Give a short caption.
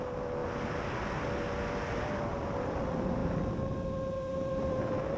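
The brushless motors and propellers of a Nazgul Evoque F5 five-inch freestyle FPV quadcopter in flight, heard through its onboard camera.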